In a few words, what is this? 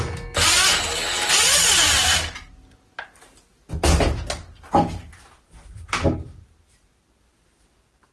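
power driver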